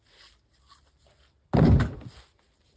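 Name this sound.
wood impacts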